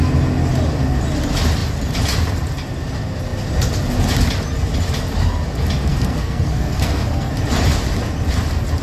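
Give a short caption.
Interior of a Scania L94UB bus under way: the engine and driveline drone low and steady, with a few sharp knocks and rattles spread through.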